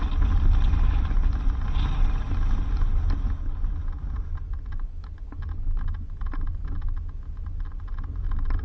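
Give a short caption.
Suzuki Jimny driving on a dirt road.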